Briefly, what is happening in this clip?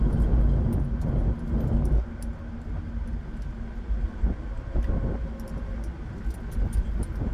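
Car cabin noise while driving: a steady low rumble of engine and tyres on the road, with frequent small rattles and clicks throughout.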